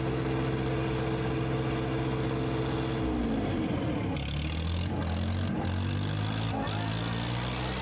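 Swaraj 855 FE and John Deere 5050 D tractors' three-cylinder diesel engines running at high revs. About two and a half seconds in, their pitch sags and shifts as the engines take up the load of a tug-of-war pull at full throttle, then they labour on steadily.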